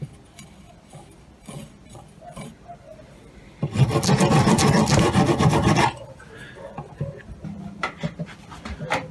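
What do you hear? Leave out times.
Light handling of wood.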